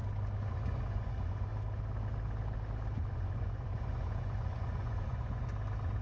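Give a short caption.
Piper Cherokee Six's six-cylinder Lycoming engine and propeller idling steadily at around 1,000 to 1,200 rpm, heard from inside the cabin. It is running smoothly just after its first start following years of storage.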